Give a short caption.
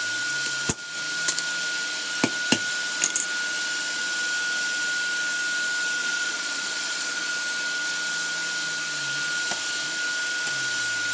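Steady hiss of a forge air blower with a constant high whine.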